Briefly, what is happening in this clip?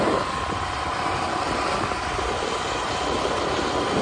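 Scooter engine running on the move, with wind and road noise and a steady thin whine.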